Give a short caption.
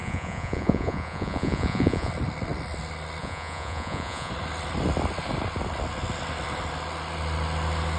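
Case IH Magnum 305 tractor's diesel engine running steadily under load, pulling a planter.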